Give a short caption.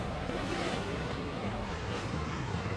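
Sea swell surging and breaking against the rocks, with wind buffeting the microphone and a few louder surges.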